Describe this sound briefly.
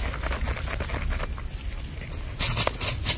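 Dog digging a hole in dry soil with its head down in it: scratching and scraping of earth and dry leaves.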